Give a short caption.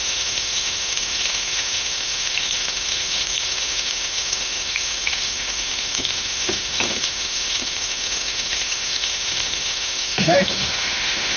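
Sous-vide beef steaks searing in hot olive oil in a pan for a quick crust: a steady sizzle with scattered small pops.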